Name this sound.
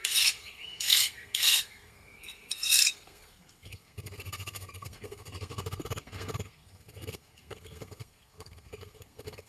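marker on file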